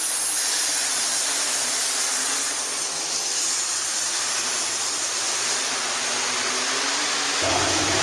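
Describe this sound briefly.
Turbocharged diesel pulling tractor under full load on a pull.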